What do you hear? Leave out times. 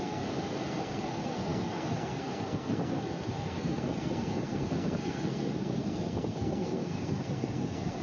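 A fishing boat under way at sea: its engine runs steadily, mixed with the wash of waves and wind buffeting the microphone.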